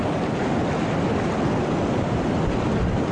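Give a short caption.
Steady, loud rush of river whitewater rapids.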